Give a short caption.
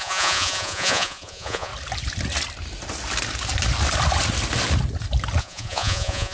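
Shallow muddy water sloshing and splashing as hands grope through the mud and pull up clumps of water hyacinth, in irregular splashes.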